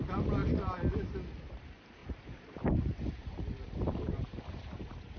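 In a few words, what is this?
wind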